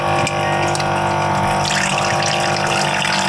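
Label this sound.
pouring water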